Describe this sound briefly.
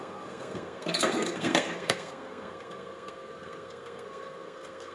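Replacement screen's cardboard box and plastic tray being handled on a bench mat.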